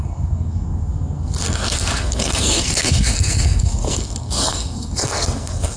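Footsteps through leafy ground cover and leaf litter on a woodland floor: a series of steps starting about one and a half seconds in, as someone walks up and crouches down.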